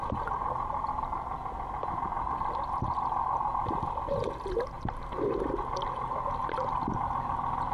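Underwater sound picked up by a camera submerged among tuna: a steady hum with scattered sharp clicks, and a few bubbling gurgles about halfway through.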